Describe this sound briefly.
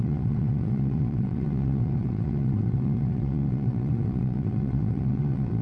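Boeing 777-300ER cabin noise during the climb after takeoff.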